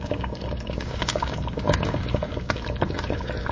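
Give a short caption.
Thick chicken mole sauce simmering in a saucepan: faint, scattered small pops of bubbling, over a low steady hum.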